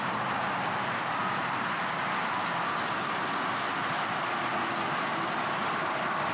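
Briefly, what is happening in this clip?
Steady rushing, splashing water.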